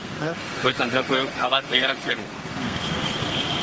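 Road traffic going by: motor vehicles passing, a steady noisy background that is heard on its own for the last second and a half after a man's voice stops.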